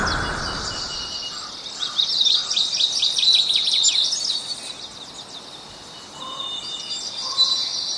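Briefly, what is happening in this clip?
Birds chirping: dense runs of short, high chirps in quick succession, coming in two spells.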